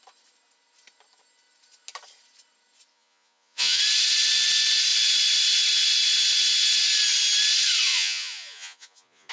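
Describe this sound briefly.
Router with a keyhole slot bit cutting keyhole slots into a pine board held in a jig.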